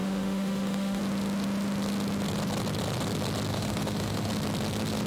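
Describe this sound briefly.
Spec Racer Ford Gen3's engine running at high, steady revs, heard loud and close from an onboard camera, its pitch creeping slightly higher through the stretch over a constant hiss.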